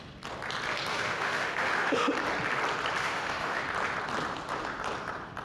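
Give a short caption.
Audience applauding.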